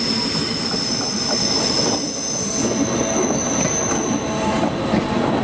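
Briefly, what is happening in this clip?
Rhaetian Railway ABe 8/12 Allegra electric multiple unit hauling passenger coaches round a tight curve, its wheels squealing in several high, steady tones as it approaches and grows louder.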